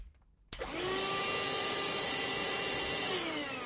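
Parkside cordless handheld vacuum cleaner switched on, powered from a 20 V battery wired in through an adapter. After a click, the motor starts abruptly with a quickly rising whine and runs steadily for about two and a half seconds. It is then switched off and winds down with a falling whine near the end.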